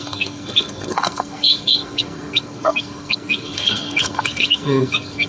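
Domestic chicks peeping: many short, high chirps, several a second, while they feed. A few lower calls come in among them, about a second in and again about four and a half seconds in.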